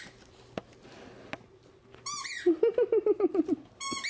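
Squeaker inside a plush dog toy squeaked again and again as a dog chews it: sharp high squeals at the start and near the end, with a fast run of lower squeaks in between.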